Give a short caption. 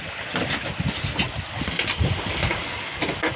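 Irregular metallic clicks and knocks of hand tools and parts being handled on a small diesel engine that is not running, over a steady background hiss.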